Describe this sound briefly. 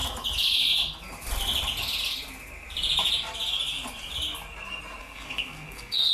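Pied greenfinches chirping.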